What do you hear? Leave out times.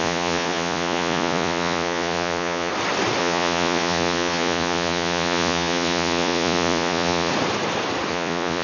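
Steady rushing wash of small sea waves against shoreline rocks.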